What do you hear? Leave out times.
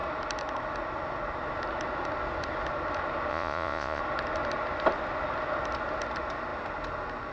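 Car driving slowly, heard from a dashcam inside the cabin.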